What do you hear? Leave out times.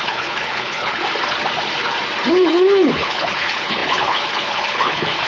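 Tap water running steadily into a sink.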